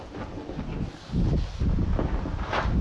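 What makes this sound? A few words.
tractor engine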